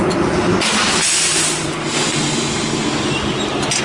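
Rhaetian Railway locomotive running with a steady hum at a train coupling, with two bursts of air hissing about a second in and a short click near the end.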